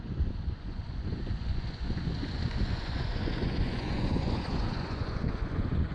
Sound effects > Vehicles
tampere car4
automobile, car, vehicle